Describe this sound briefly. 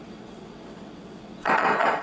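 Glass bowl and electric coffee grinder clinking and knocking on a stone countertop as ground sunflower seed flour is tipped and tapped out of the grinder into the bowl. The knocks are scattered.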